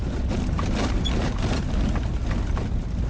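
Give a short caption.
Car driving on a gravel forest road, heard from inside the cabin: a steady low rumble of engine and tyres, with many scattered small ticks and knocks from gravel and bumps.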